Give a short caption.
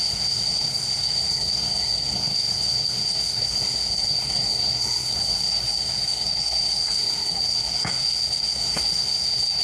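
Steady high-pitched insect drone, one unbroken tone, over a low outdoor hiss.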